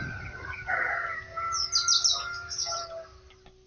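Birds chirping and calling, with a quick run of high, downward chirps about two seconds in and a few held whistled notes below them.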